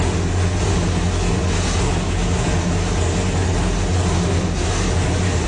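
565 cubic inch big-block V8 with cross-ram fuel injection running on an engine dyno at a steady, even idle, loud and unchanging in pitch.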